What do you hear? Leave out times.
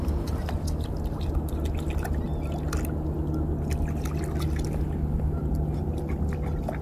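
A cocker spaniel wading and walking at a river's gravel edge: shallow water splashing and dripping around its legs, with scattered small clicks and crunches of gravel and shells under its paws, over a steady low rumble.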